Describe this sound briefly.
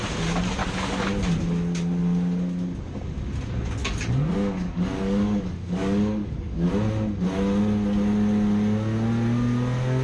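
Racing car engine revving hard, its pitch climbing and dropping again and again as it accelerates and lifts off.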